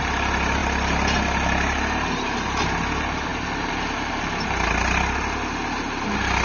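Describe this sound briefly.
Eicher 380 tractor's diesel engine working under load as it drags a cultivator through wet soil.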